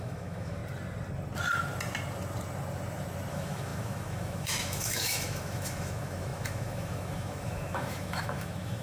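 Kitchen utensils clinking against a stainless steel cooking pot: a sharp ringing clink about one and a half seconds in, and a louder clink about four and a half seconds in followed by a brief rattle as the metal ladle is set into the pot.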